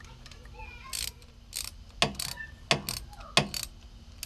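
A 5/16 socket ratchet clicking in about seven short bursts as it is swung back and forth, tightening the bolts of a carburetor intake elbow.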